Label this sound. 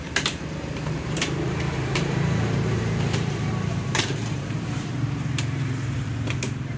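TV parts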